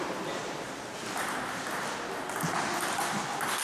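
Table tennis ball clicking against bats and table during play, a handful of sharp light hits at irregular spacing, mostly in the second half, over steady background noise.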